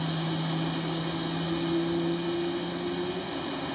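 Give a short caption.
Boeing 737 MAX 8's CFM LEAP-1B jet engines running at idle, a steady whine of several high tones over a loud rush.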